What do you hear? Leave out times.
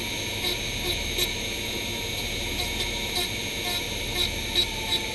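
Handheld rotary tool running steadily with a high whine, its spinning bit grinding and thinning down an XPS foam club, with many small scratchy ticks as the bit bites into the foam.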